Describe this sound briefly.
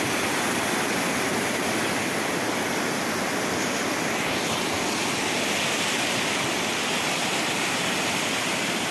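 Waterfall pouring, a steady loud rush of falling water.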